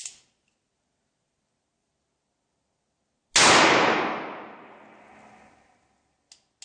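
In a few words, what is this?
revolver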